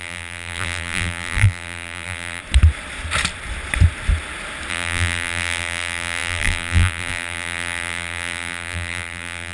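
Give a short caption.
Jack jump's single ski sliding and scraping over packed snow on a downhill run, with wind rumbling on the microphone.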